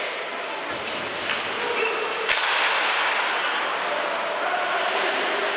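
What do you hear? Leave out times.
Live ice hockey in an indoor rink: shouted calls from players and spectators ring out in the hall over a steady hiss of skates on ice.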